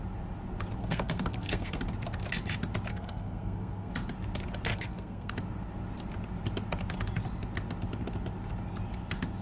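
Computer keyboard typing: irregular runs of keystroke clicks starting about half a second in, over a steady low hum.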